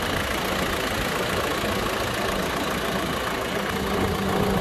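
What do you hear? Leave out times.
The JCB 3CX Stage V backhoe loader's 4.8-litre turbocharged diesel engine idling steadily, heard close up at the open engine bay.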